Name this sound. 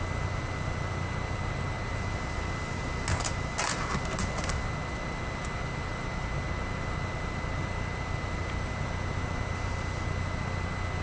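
recording hiss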